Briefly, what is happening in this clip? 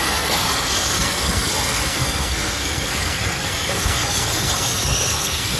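A steam-hauled train of vintage coaches led by Southern Railway Q class 0-6-0 locomotive 30541 running slowly into the platform, with a steady clatter and rumble of wheels on rail as the coaches roll past.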